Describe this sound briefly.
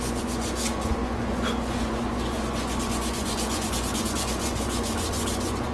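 Sandpaper worked back and forth by hand along a knife handle clamped in a vise, in fast, even strokes.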